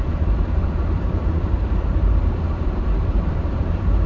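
Steady low road rumble and engine noise of a car cruising, heard from inside the cabin, with no sudden events.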